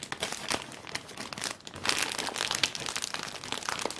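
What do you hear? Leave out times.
Plastic wrapping of a trading-card starter pack crinkling as it is handled and cut open with scissors, in irregular bursts.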